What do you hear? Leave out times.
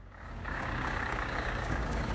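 Heavy trucks driving past one after another, their diesel engines running steadily and swelling as each one passes.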